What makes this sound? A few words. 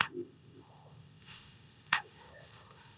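computer keyboard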